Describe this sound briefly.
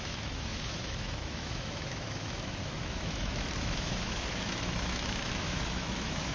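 Pack of racing kart engines buzzing together around the circuit.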